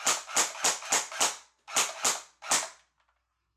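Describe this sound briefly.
Electric HK-style airsoft rifle firing single shots on semi-auto.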